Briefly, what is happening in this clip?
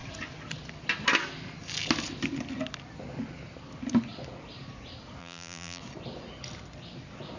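Green chillies being sliced on a boti, the fixed upright blade, with scattered sharp crisp snaps as each piece is cut.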